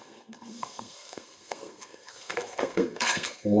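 Cardboard trading-card hobby boxes being handled on a desk: faint rustling, then a quick run of sharp knocks and clatters in the last second and a half as the boxes are moved and set down.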